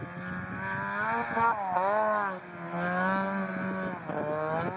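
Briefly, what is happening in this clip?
Arctic Cat F7 snowmobile's two-stroke engine revving, growing louder as the sled comes closer, its pitch rising and dipping again and again with the throttle.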